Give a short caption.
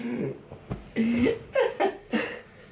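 A woman laughing and giggling, with breathy, wordless voice sounds in short bursts.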